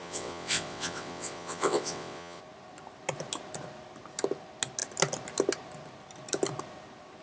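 Typing on a computer keyboard: keys clicking in short, uneven bursts with pauses between them.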